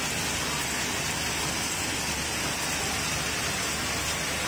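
Automatic marker pen assembly machine running: a loud, steady, dense clatter of small plastic pen parts in its vibratory bowl feeder and cam-driven assembly stations, without a break or change.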